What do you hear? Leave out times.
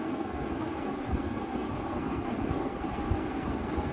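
Electric fan running with a steady whir.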